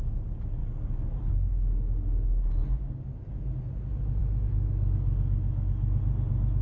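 Semi-truck engine and road rumble heard from inside the cab while driving, a steady low drone. The engine note strengthens about a second in, dips briefly near the middle, then runs steadily again.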